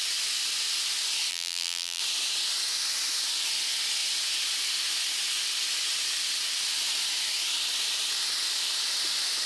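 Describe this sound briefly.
Chicken pieces sizzling on a barbecue grill: a steady hiss that swells slightly now and then.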